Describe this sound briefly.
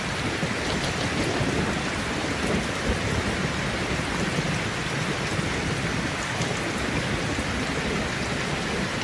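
Heavy rain pouring steadily, with low rumbles of thunder swelling and fading several times.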